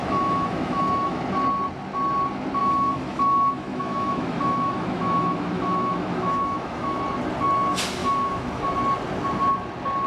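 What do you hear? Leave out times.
2012 KME pumper fire engine's diesel engine running as the truck backs up.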